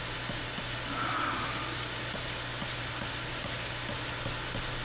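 Plastic stylus tip scratching and tapping on the drawing surface of a Wacom Cintiq 22HD pen display in short sketching strokes, quiet, over a steady low hum.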